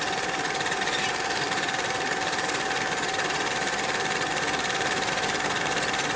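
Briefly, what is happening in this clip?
Steady, even hiss with a faint constant high whine running through it, unchanging throughout: background noise on the audio track.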